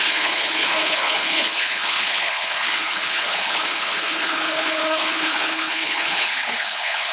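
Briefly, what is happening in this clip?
Handheld electric wood router running under load as it cuts a groove along a wooden plank: a steady motor whine over the hiss of the cutter in the wood.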